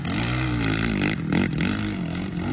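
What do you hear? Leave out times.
ATV engine running under way, its pitch rising and falling with the throttle.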